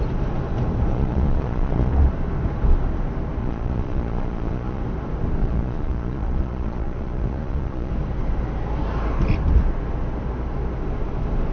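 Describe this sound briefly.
Car driving along a road: a steady low rumble of engine and tyre noise.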